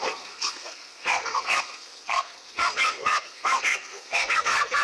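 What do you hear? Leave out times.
Several dogs barking rapidly and without pause, barks overlapping, as the pack bays at a large snake it has surrounded.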